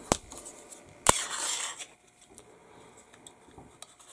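Two sharp clicks of hobby tools and plastic model parts being handled on a cutting mat, about a second apart. The second is louder and is followed by brief rustling.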